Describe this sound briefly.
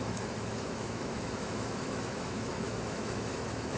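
Deutz-Fahr 6090 HTS combine harvester running as it cuts and threshes wheat, a steady deep drone.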